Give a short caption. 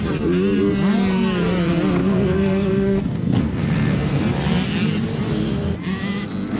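Small two-stroke youth motocross bike engine ridden on a dirt track. The pitch climbs and drops again and again as the throttle is opened and closed.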